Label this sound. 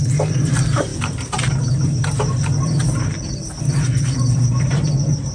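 crickets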